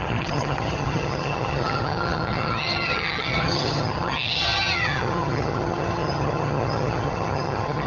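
Two cats fighting, one crying out in two wavering yowls, the second and louder about four and a half seconds in, followed by a lower, fainter drawn-out note.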